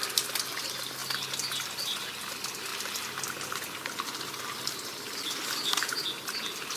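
Trickling and dripping of meltwater on thawing, slushy ground, scattered with small wet clicks, over a faint steady low hum.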